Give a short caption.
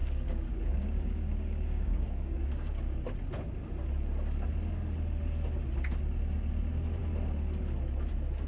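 Doosan DX55 mini excavator's diesel engine running steadily under load, heard from the cab. A whine rises and falls as the hydraulics work the boom and bucket, with a few sharp knocks along the way.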